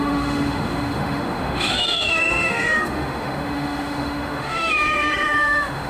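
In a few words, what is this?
cat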